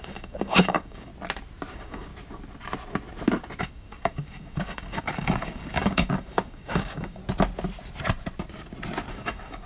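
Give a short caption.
Hands rummaging in a cardboard box and sliding a plastic toy jeep and trailer out against the cardboard: irregular scraping, rustling and light clicks.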